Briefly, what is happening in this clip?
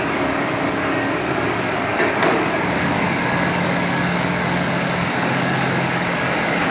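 Steady running of heavy diesel port machinery: an excavator-type material handler's engine and hydraulics working a log grapple, with a terminal tractor's engine moving log trailers. A steady hum runs under it, with a couple of brief knocks.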